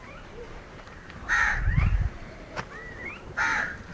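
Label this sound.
crow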